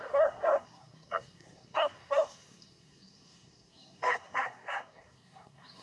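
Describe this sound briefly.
Hunting dogs on a wild-boar hunt barking in short bursts of two or three.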